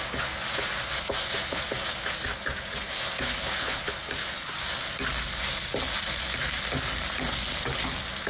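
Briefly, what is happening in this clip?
Chicken pieces sizzling in a hot wok, with the seasoning sauce just added, while a wooden spatula stirs and scrapes them through.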